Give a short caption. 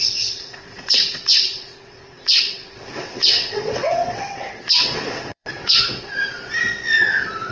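Weaver bird fledgling (burung manyar) chirping again and again, short sharp high calls that come singly or in quick runs of several.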